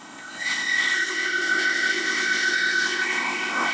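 A train running on rails: a steady rushing noise with high sustained metallic squealing tones, fading in during the first second.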